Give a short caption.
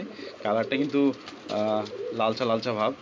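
Domestic pigeons cooing in a cage, several cooing phrases one after another.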